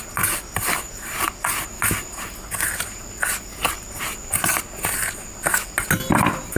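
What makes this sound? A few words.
spoon and bowl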